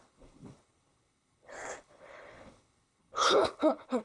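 A person's sharp breath or gasp about two seconds in, followed near the end by a quick run of short, loud voiced sounds.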